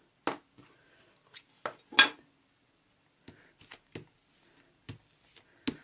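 Plastic case of a VersaMark ink pad being opened and handled against the stencil and table: a scattering of light clicks and knocks, the loudest a little past two seconds in.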